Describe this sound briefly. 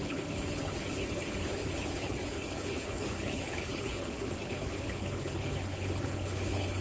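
Water running down a rock fountain, trickling and splashing steadily.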